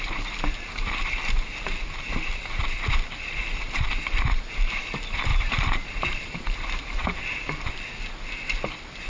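Runners' footfalls stepping in and out of a field of rubber tyres: irregular heavy thumps, several a second at times, over a steady rushing background.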